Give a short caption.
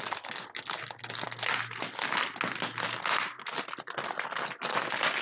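Clear plastic wrap around a gaming chair's seat crinkling as hands pull and handle it, a continuous run of small irregular crackles.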